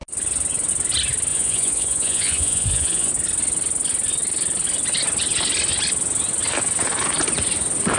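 Insects buzzing in a steady high-pitched drone, with footsteps on a dirt and gravel trail from about halfway in.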